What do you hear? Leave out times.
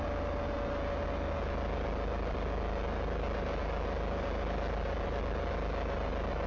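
Motorcycle riding at a steady speed in the rain: a constant engine hum with a slowly wavering tone under heavy wind and road noise, very loud and unbroken.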